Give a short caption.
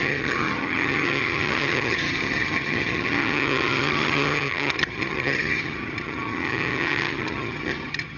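A 450-class race quad's single-cylinder four-stroke engine, heard from on board, revving up and down continually as the rider works the throttle through a wooded trail, with rushing wind noise.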